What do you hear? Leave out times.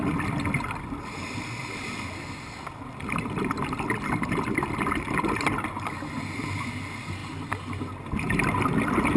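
Scuba regulator breathing heard underwater.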